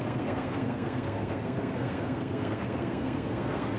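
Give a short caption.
Vintage electric tram running on street track, heard from the driver's cab: a steady hum of motors and gearing with the rumble of wheels on rail.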